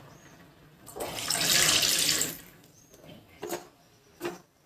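Water poured from a cup into a pan of cooked vegetables, one splashing pour lasting about a second and a half, followed by two short clicks.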